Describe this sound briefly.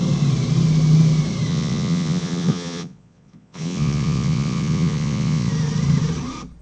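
Cordless drill run in a few quick trigger blips.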